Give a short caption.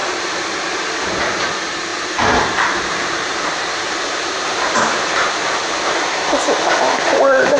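Washing machine running just after starting its cycle: a steady rushing noise.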